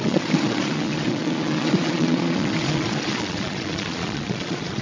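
Small boat's motor running steadily at low speed, a low even hum, with water washing along the hull and wind buffeting the microphone.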